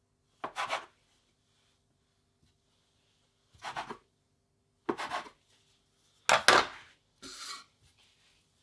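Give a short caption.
Metal bench scraper cutting through bao dough and scraping down onto a wooden chopping board.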